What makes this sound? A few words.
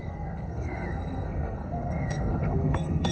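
crow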